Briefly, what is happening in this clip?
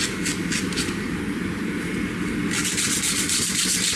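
Emery board filing fingernails.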